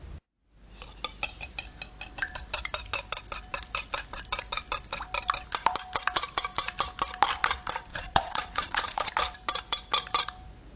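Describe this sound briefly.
Wire whisk beating wet batter in a ceramic bowl.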